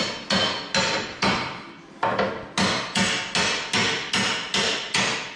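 Hammer blows on metal, struck in a steady rhythm of about two to three a second with a short ring after each, dying away near the end. The hammering goes with getting the mounting bolts in while a new bulkhead is fitted to a Land Rover chassis.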